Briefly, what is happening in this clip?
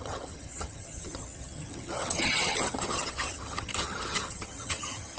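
Plastic bezel of a laptop screen being worked loose by hand: scattered small clicks and crackles of plastic as it is pried off the panel.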